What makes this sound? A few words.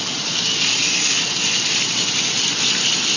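water spray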